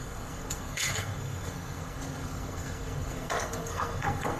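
A pan lid being set back on a cooking pan: one sharp clink about a second in, then several lighter clinks and knocks near the end.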